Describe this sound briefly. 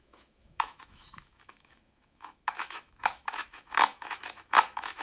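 Toy cutting-set play food pulled apart at its Velcro joins with a wooden toy knife, giving short ripping bursts in several runs.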